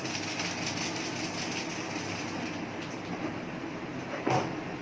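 Steady rushing noise of a gas stove with a pan of chow mein cooking on it, and one sharp knock about four and a half seconds in.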